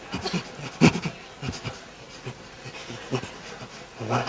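Irregular soft knocks and rustles of people moving about a stage, with a louder knock about a second in and a louder rustle near the end.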